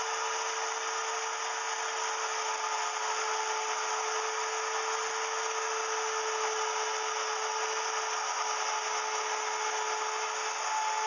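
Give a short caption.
Electric wood router running at steady speed in a router milling machine, cutting a small block of wood, with a constant whine.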